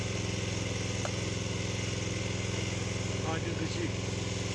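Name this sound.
engine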